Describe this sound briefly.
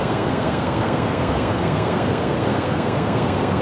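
Masutobi Falls on the Katashina River, a short cascade over a rock step, pouring steadily into a pool: an even, unbroken rush of falling water.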